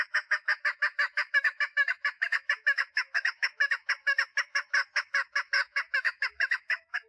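Female chukar partridge calling to attract a mate: a fast, even series of short notes, about six a second, that stops shortly before the end.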